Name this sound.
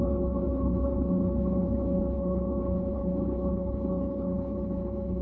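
gong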